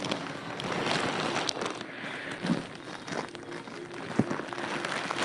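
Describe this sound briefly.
Plastic wrapping crinkling and rustling as a rolled-up rug is handled, with a few short knocks.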